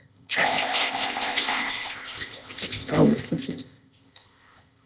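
Water rushing and swirling through a miniature toy toilet in a flush. It starts suddenly about half a second in and tapers off over the next three seconds.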